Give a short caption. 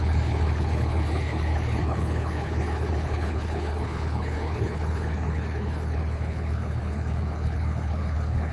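Tractor engine running steadily under the loud rushing air of a tractor-mounted blower sprayer's fan as it sprays.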